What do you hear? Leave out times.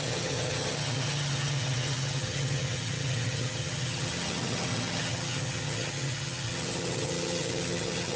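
Sports 2000 racing car engine heard on board, revving hard at racing speed with its pitch climbing steadily.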